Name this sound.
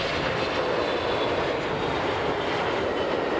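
aircraft engine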